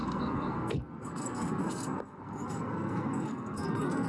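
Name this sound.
car door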